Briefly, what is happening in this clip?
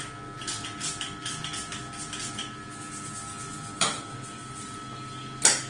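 Small plastic hair-tonic bottle being handled: a run of faint quick ticks.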